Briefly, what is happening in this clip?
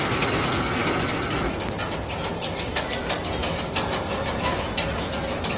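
A hand-pulled river cable ferry crossing. The pontoon makes a steady rumbling noise, and the steel guide cable and its fittings give frequent sharp clicks and rattles.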